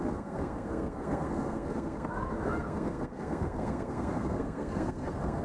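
Narrow-gauge forest railway train running, heard from aboard: a steady rumble of the moving train mixed with wind on the microphone.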